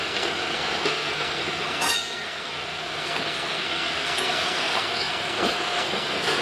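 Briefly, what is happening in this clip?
Passenger train of stainless-steel cars rolling slowly toward and past, steel wheels running on the rails with sharp clicks now and then, growing louder as it nears.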